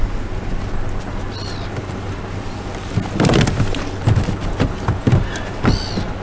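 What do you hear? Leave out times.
Wet keepnet with fish in it being hauled out of the water onto a wooden platform, rustling and knocking.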